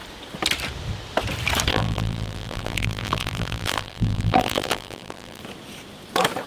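Dry firewood logs knocking and clattering against each other as they are laid onto a pile, about half a dozen sharp wooden knocks spread a second or so apart.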